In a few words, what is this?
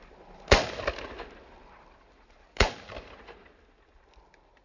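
shotgun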